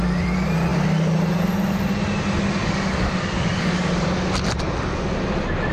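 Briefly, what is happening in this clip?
John Deere 8430 tractor's six-cylinder diesel engine running while the tractor drives along the road. Its note rises and falls several times as engine speed changes.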